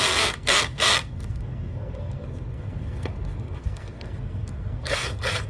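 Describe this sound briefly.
Hitachi FDS 12DVC cordless drill/driver run in short trigger bursts.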